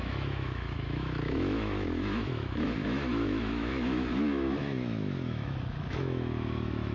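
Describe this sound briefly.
Motocross dirt bike engine under load, its pitch climbing and falling again and again as the rider accelerates and backs off around the track, heard close up from the bike. A few knocks from the bike over the rough ground.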